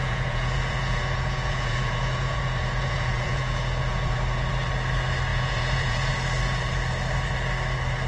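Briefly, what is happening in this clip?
Combine harvester running steadily as it harvests corn: an even, unchanging machine hum with a few steady tones and no change in speed.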